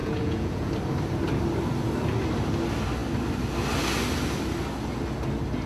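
A ship under way: a steady low engine drone under the rush of water, with wind buffeting the microphone. About four seconds in the rush of water briefly swells louder, like a wave breaking.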